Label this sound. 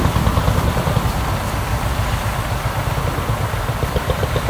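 motor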